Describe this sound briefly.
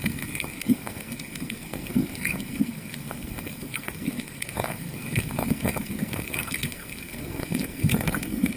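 Muffled underwater sound picked up by a submerged camera: an uneven low rumble of moving water with scattered small clicks and knocks.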